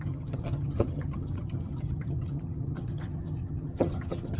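Hens pecking seed and grain treat mix off a wooden tray: quick, irregular clicks of beaks striking the mix and the wood, over a steady low rumble.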